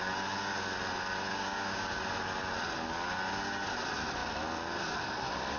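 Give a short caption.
Honda Odyssey FL350R buggy's single-cylinder four-stroke engine running loud under varying throttle while driven across snow.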